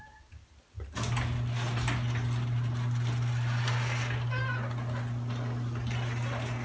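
Craftsman ½-horsepower chain-drive garage door opener starting up about one and a half seconds in and running steadily as it closes the door, a steady motor hum under the noise of the drive. A brief wavering squeak about four and a half seconds in.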